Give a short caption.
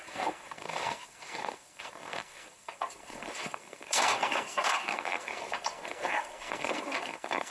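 Knocks and clatter from a steel scaffold frame being moved and pinned into its adjustment holes.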